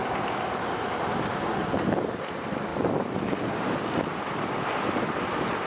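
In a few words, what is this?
vehicle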